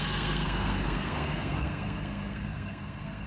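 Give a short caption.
Two motor vehicles passing one after the other, each engine and its road noise rising to a peak and fading away.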